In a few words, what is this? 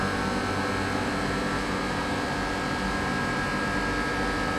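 hydraulic pump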